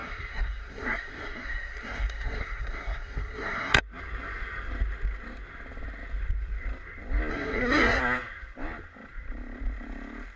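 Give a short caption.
KTM EXC enduro motorcycle engine revving up and down as it is ridden hard over a trail, with wind rumble on the microphone.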